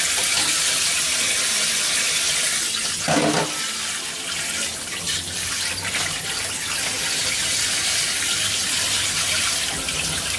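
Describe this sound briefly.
Kitchen tap running into a stainless-steel sink, the stream splashing over hands as they rinse and squeeze small octopus.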